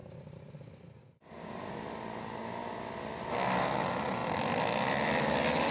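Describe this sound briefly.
Racing quad ATV engines revving up and down as they run laps of a dirt track.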